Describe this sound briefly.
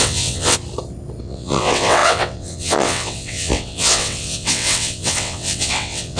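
Fabric rustling and brushing as a soft cushion insert is pushed into a cotton cushion cover and worked into place: a run of short, irregular rustles and scrunches.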